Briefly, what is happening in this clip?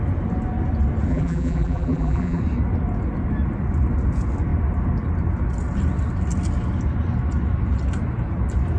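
A steady low rumble inside a parked car, with scattered small clicks from eating and handling the takeout food.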